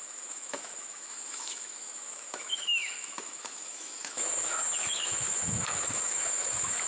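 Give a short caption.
Small wood fire crackling, with clicks and knocks as a stick pokes the embers.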